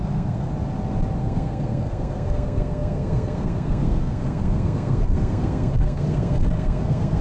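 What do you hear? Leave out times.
Alpine A110's turbocharged 1.8-litre four-cylinder engine heard from inside the cabin, accelerating hard up through the gears. Its note climbs steadily in each gear and resets lower at each upshift.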